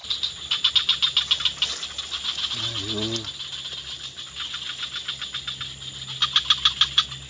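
Swamp insect chorus: a steady high-pitched whine with a fast, even pulsing call over it and a low steady hum beneath. A brief low call sounds about two and a half seconds in.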